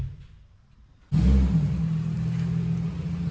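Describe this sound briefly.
Holden VY Calais's Ecotec V6 idling through a freshly built custom 3-inch exhaust with a hotdog muffler and resonator. The throttle is blipped several times, each rev rising and falling quickly.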